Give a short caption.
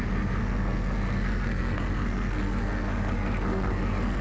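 Monster truck engine running steadily at an even pitch, heard loud from inside the cab.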